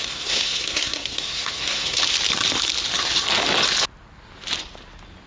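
Loud crackling and rustling of dry grass and reeds being trampled and pushed through, which cuts off suddenly about four seconds in. A brief rustle follows a moment later.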